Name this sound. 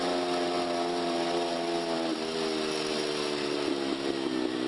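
motorcycle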